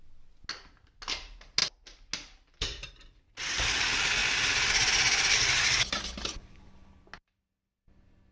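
Light clinks and taps of a spoon against a bowl, then an electric hand mixer's wire whisk beating eggs for about three seconds, starting and stopping abruptly.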